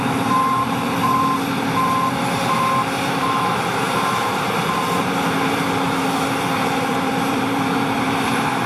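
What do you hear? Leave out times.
John Deere T560 combine harvester running steadily under load as it cuts and threshes a crop, a continuous engine and machinery drone.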